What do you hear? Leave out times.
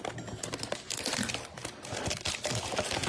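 Trading cards in clear plastic holders being handled: a busy run of small plastic clicks and crinkles.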